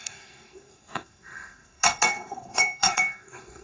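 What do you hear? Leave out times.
Metal ice-cream scoop clinking against a glass sundae glass as ice cream is knocked off into it.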